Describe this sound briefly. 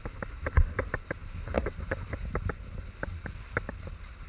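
Small waves slapping against a sailing catamaran's hull in quick, irregular knocks, over a low rumble of wind on the microphone.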